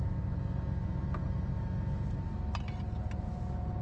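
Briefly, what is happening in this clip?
Tractor engine idling steadily, with a few light clicks over it.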